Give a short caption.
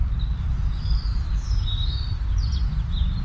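Small songbirds chirping and twittering in short calls throughout, over a steady low background rumble.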